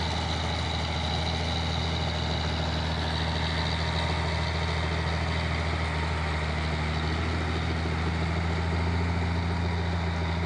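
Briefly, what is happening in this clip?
Diesel farm tractor engines running steadily under load while pulling tillage implements, close to the microphone.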